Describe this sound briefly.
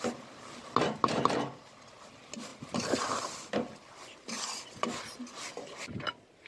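Wooden spoon stirring and scraping flour in an aluminium pot, with irregular scrapes and knocks of the spoon against the pot's sides.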